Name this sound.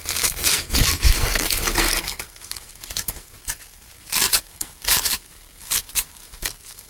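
scissors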